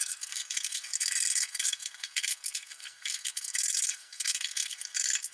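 Steel card scraper shaving the cheeks of a wooden guitar neck tenon to fit it into the neck pocket: a rapid run of thin, hissing scraping strokes.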